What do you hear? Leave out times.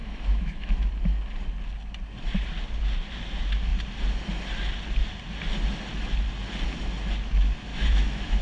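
Wind rumbling on the camera's microphone over the crunch and rattle of a mountain bike riding fast down a loose, stony gravel track. It swells in two stretches.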